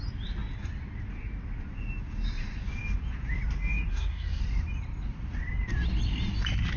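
Small birds chirping in short, scattered calls over a low background rumble, with a few sharp clicks near the end.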